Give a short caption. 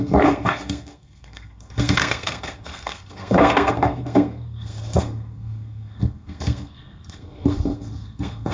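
A deck of tarot cards being shuffled by hand: repeated bursts of rustling, flapping card noise with short pauses between.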